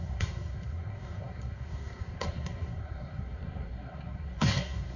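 Four sharp knocks of a rubber playground ball being pitched, hit and bouncing, the loudest near the end, over a steady low rumble.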